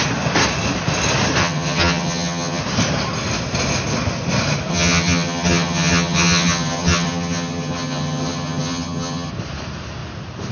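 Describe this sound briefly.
A freight train of tank wagons rolling past close by, with a steady rumble and frequent sharp clacks from the wheels on the rails.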